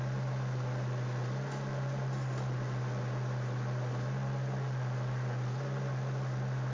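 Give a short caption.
Countertop blender motor running loud and steady, mixing a thick batter of quinoa, chia seeds, water and olive oil.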